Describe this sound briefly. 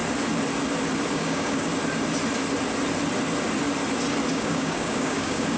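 A steady, unchanging mechanical drone with a low hum.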